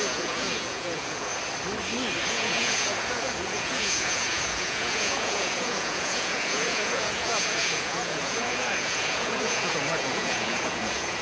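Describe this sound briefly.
Steady noise of helicopter turbine engines running, with a thin high steady whine above it, under the voices of the recovery crew at work.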